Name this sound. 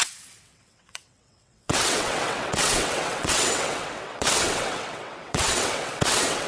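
rifle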